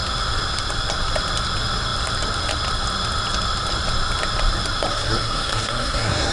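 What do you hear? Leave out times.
A butter, flour and ale mixture sizzling in a saucepan while a spoon stirs it, over a steady hiss.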